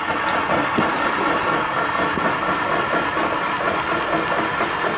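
Milling machine table traversing under its power feed: a steady motor and gear whir that winds up and holds an even level, with light ticking from the drive.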